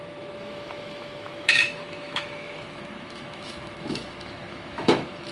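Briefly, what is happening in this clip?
A small stainless steel pan clanking and knocking as it is set down and moved on a gas stove's grate.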